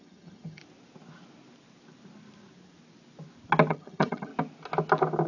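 A few faint small clicks of an Allen key working the screw of a nitro model engine's cooling head. About three and a half seconds in, a man's voice, not picked up as words, is heard for about two seconds.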